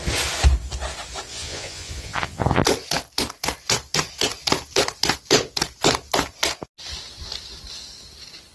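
Naan dough being slapped rapidly between the palms to stretch it for the tandoor: a quick, even run of about twenty slaps, some five a second, that stops suddenly. Softer rustling handling comes before it.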